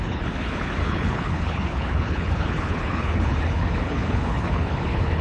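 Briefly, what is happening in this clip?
Steady outdoor city traffic noise.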